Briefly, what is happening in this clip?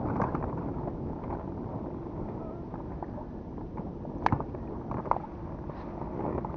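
Strong wind buffeting the microphone over choppy water around an inflatable boat, a steady rushing noise.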